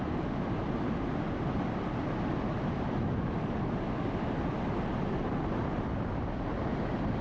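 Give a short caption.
Muddy floodwater rushing through dam spillway gates and over a weir, a steady, unbroken rush of water.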